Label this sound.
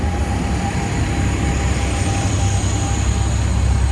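heavy vehicle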